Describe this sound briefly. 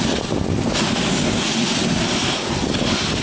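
Dog sled moving fast over rough glacier snow: a steady loud scraping and rattling of the runners and the unsprung sled frame jolting over the uneven surface.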